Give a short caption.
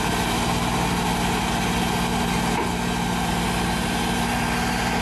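LS compact diesel tractor engine running steadily under load while its front loader and grapple carry and lift a log.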